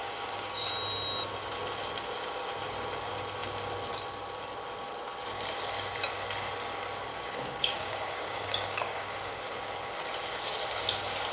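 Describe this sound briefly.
Batter-coated soya chunks deep-frying in hot oil: a steady sizzle with scattered small crackles and pops.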